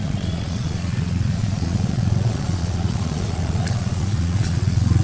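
Steady low rumble of a motor vehicle engine running, with a faint click about three and a half seconds in.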